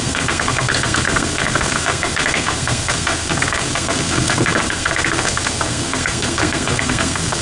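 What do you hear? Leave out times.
Typing on a computer keyboard: quick, irregular runs of key clicks with brief pauses between words.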